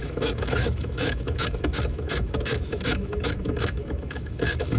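Hand socket ratchet clicking in uneven bursts as a steering-column mounting nut is undone, then a single dull clunk near the end as the column drops slightly.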